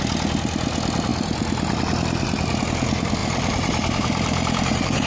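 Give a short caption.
Diesel engines of a farm tractor and a two-wheeled power tiller running steadily under load in a flooded paddy field, a fast, even chugging.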